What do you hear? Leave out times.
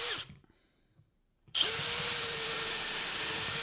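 Bosch 12 V cordless drill-driver running in short bursts on wood.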